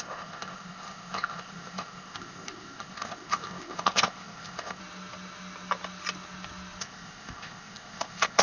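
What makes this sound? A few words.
wood handling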